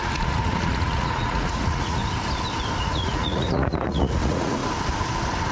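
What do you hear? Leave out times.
Wind rushing over the microphone of a camera carried by a cyclist riding at speed, a steady noise.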